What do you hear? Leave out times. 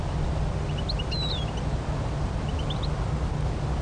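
Small finches giving short, scattered chirping calls, several birds at once, over a steady low rumble.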